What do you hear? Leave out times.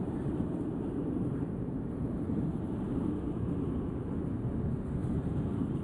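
Freight train of covered goods wagons rolling past close by: a steady, loud noise of steel wheels on the rails.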